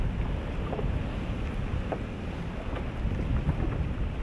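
Wind buffeting the microphone over open, choppy sea: a steady low rumble, with a few faint ticks of light rain.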